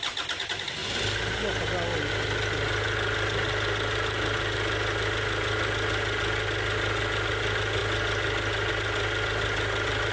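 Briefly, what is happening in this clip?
Starter cranking a Kia Sportage 2's two-litre four-cylinder common-rail diesel in rapid even pulses.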